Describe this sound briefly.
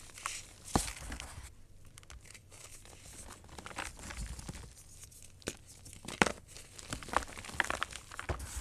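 Blocks of gym chalk crushed and crumbled by hand into a heap of orange chalk powder.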